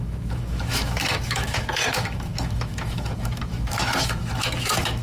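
Power supply cables and their plastic connectors rattling and clicking against the sheet-metal chassis of a desktop PC as they are pulled loose and lifted out, over a low steady hum. The loudest clatter comes about two seconds in, with a few more clicks near the end.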